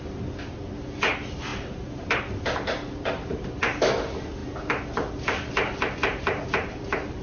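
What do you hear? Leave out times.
Sharp knocks of a utensil striking a hard surface during kitchen prep work.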